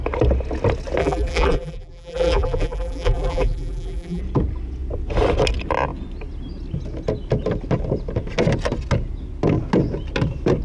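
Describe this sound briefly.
Handling noise on a plastic fishing kayak.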